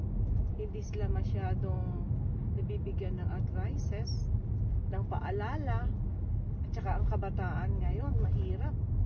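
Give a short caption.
Car cabin road noise while driving: a steady low rumble from the tyres and engine heard inside the moving car.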